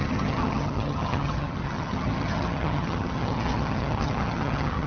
Soundscapes > Urban
car sound 3
Car, passing, studded